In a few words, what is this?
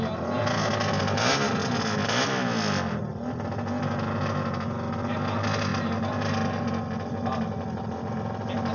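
motorcycle engine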